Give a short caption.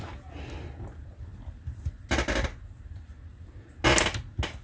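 Plastic Lego bricks clicking and clattering as they are picked from loose piles and pressed together, in scattered sharp clicks.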